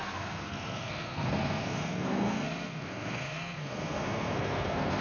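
Mud truck engine revving up and down about three times in quick succession. A high whine rises and falls along with the revs.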